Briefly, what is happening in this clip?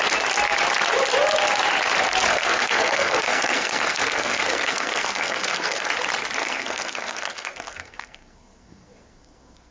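Audience applauding and cheering.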